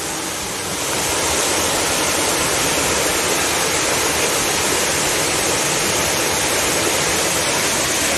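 Waterfall running: a steady, even rush of falling water that grows louder about one and a half seconds in and then holds.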